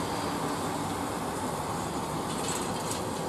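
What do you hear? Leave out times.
Boeing 767's twin jet engines at taxi idle: a steady hum with a faint high whine over the airfield's background noise.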